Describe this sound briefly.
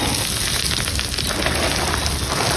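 A hand digging and scraping in loose soil inside a burrow.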